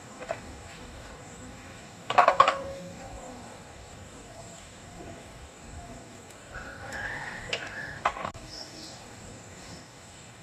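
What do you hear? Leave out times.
Steady high-pitched drone of crickets or other insects.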